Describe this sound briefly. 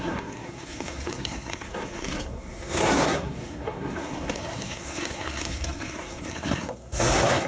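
Soft gym chalk reforms being scooped and crushed by hand.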